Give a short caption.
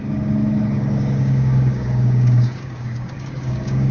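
A vehicle's engine running while driving, heard from inside the cabin as a steady low hum over road noise.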